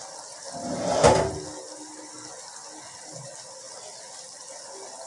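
Eggs and chopped bell peppers sizzling in a frying pan on a gas stove, a steady high hiss. About a second in, a single loud knock, something hard set down or bumped.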